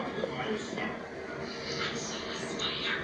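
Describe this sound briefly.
Close-up chewing of a mouthful of breaded chicken sandwich: soft, irregular mouth sounds, over a faint steady hum.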